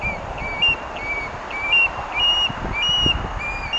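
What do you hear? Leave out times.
Osprey calling.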